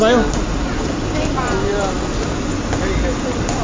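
A voice speaks in the first half-second. After that come faint background voices over a low, steady rumble.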